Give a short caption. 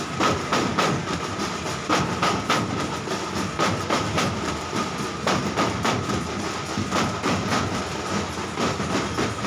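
Several large Matua danka drums beaten together in a fast, continuous rhythm of dense strikes, with a steady ringing tone underneath.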